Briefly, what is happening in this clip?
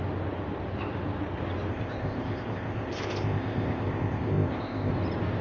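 Diesel locomotive approaching on the line: a low, steady engine drone that grows gradually louder.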